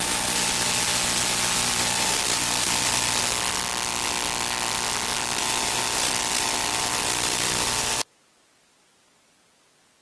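Loud steady hiss with a faint electrical hum underneath, the noise carried on an analog FPV video link's audio channel while the drone sits disarmed. It cuts off abruptly about eight seconds in, leaving near silence.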